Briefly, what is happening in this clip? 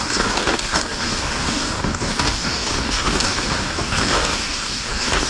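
Mountain bike rolling fast down a dry, rocky dirt trail: tyre noise over dirt and stones, with steady rattling from the bike, and wind buffeting the chest-mounted camera's microphone.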